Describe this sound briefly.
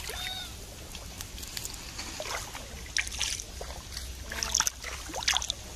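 Fish thrashing and splashing in the shallow water of a nearly drained pond.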